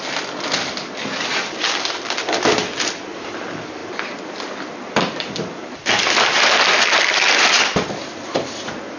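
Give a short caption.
Crinkling and rustling of a blue IKEA woven-plastic shopping bag being handled and folded flat on a wooden desk, in loud crackly stretches. It opens with a couple of knocks as the bag is set down.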